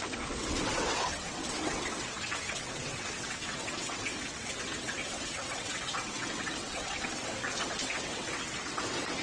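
Water drops falling: many small, scattered drop ticks over an even hiss, with a brief louder rustle about half a second in.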